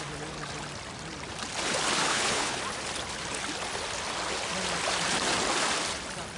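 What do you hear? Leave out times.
Water splashing in three swelling surges as a hooked sturgeon thrashes at the surface in the shallows.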